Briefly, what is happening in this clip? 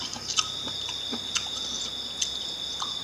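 Close-up eating sounds: a man chewing and smacking his lips over a mouthful of fish and rice.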